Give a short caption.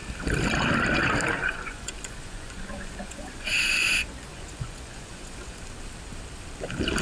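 Scuba diver breathing through a regulator.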